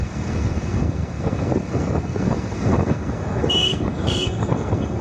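Steady engine and road noise from a vehicle moving along a road. A horn beeps twice, short and high, about four seconds in.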